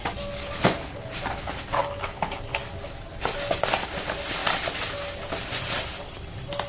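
Plastic bags of Holi colour powder and small cardboard boxes of colour being handled and set down on a tiled floor: irregular crinkling and rustling of plastic with light taps and knocks.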